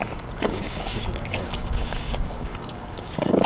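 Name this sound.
dog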